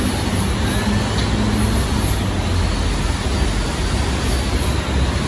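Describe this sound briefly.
Steady low rumbling background noise of an urban street, with no distinct single event standing out.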